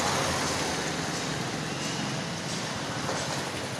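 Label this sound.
vehicle horn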